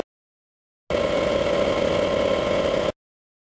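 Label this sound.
motor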